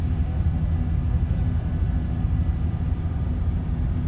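Diesel generator engine running at a steady speed: a constant low drone with no change in pitch or level.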